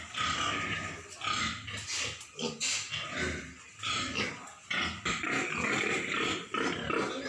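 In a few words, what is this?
pig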